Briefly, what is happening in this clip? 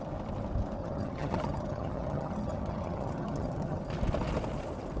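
Motorless ATV being pulled by a running husky team: the steady rolling rumble and rattle of its tyres and frame, with a few sharp knocks along the way.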